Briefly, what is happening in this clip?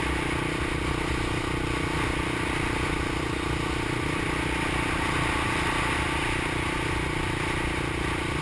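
Honda XR650L single-cylinder four-stroke engine of a three-wheeler running steadily at cruising speed, with wind and road noise.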